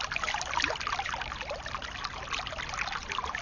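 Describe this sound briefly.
Water trickling and babbling steadily, with a low rumble underneath.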